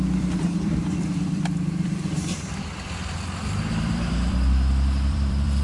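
A 2005 5.9 Cummins turbodiesel in a Dodge Ram pickup running in second gear with the torque converter locked. About four seconds in, the ECM-controlled exhaust brake comes on and the engine note turns into a louder, deeper steady drone.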